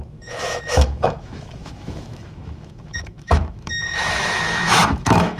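Milwaukee cordless impact driver driving a screw into a plastic surface-mount siding block. It runs briefly about half a second in, then runs with a steady whine from about halfway, breaking into quick pulses, about four a second, near the end as the screw is driven home.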